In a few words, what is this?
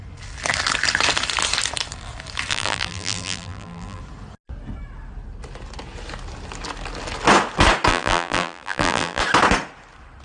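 car tyre crushing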